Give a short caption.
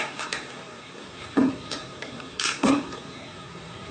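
Scattered sharp clicks and taps of a screwdriver and pliers against the battery box and chassis plate while small mounting nuts are tightened onto their screws, in a few quick clusters with quiet in between.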